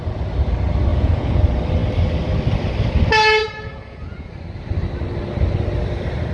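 A single short horn toot a little over three seconds in: one clear note lasting under half a second, the loudest thing heard. Under it, a steady low rumble of wind on the microphone.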